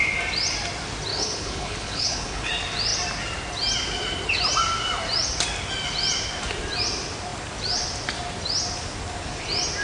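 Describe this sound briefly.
Outdoor wildlife ambience.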